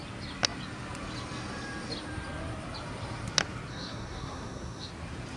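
Two sharp clinks of a metal spoon against a plate, about three seconds apart, over faint bird chirps and a low steady background hum.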